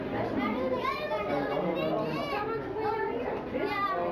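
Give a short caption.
Several children talking and calling out at once, their high voices overlapping and rising and falling in pitch.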